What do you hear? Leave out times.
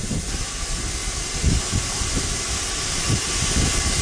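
Narrow-gauge steam locomotive No. 190 standing with steam hissing steadily, with scattered low thumps.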